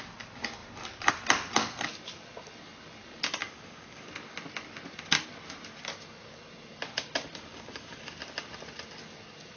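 Small precision screwdriver clicking and ticking against the screws in a laptop's bottom panel as they are backed out: faint, irregular light clicks, a few louder than the rest.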